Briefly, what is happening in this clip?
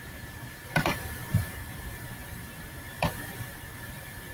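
A few sharp computer mouse clicks.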